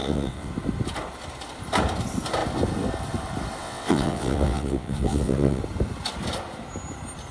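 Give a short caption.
Peterbilt 520 garbage truck with an Amrep HX-450 automated side-loader body, its engine running as it works the curb.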